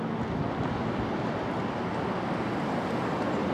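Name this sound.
wind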